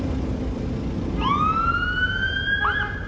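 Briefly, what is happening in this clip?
Steady road traffic and idling car engines.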